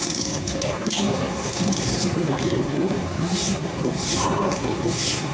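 Small kitchen knife slicing through a raw peeled potato held in the hand: faint, irregular cuts about once a second, over a low steady hum.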